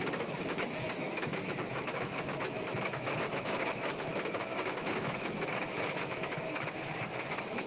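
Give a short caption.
Firecrackers packed inside a burning Ravana effigy going off in a dense, irregular crackle of rapid pops that keeps up with no let-up.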